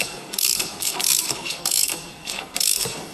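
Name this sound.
ratchet wrench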